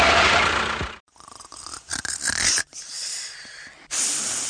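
A low, rhythmic engine chugging that stops about half a second in, followed by quieter, choppy mechanical sounds broken by abrupt cuts.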